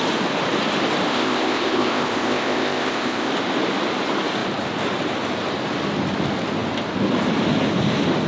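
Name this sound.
ocean waves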